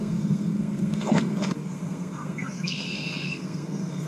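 A short splash about a second in as a largemouth bass is dropped back into the water. Near the middle comes a brief high whir of fishing line paying off the reel during a cast.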